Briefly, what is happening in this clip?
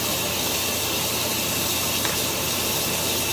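Bathroom sink tap running steadily, water splashing into the basin.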